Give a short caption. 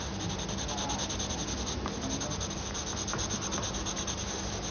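Pencil shading on sketchbook paper.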